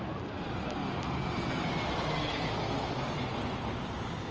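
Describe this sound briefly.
Street traffic noise.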